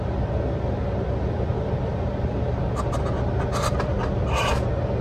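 Steady low hum and rumble, with a few short scratchy sounds about three to five seconds in.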